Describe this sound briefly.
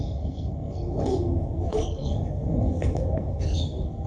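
Badminton racket strings hitting a shuttlecock.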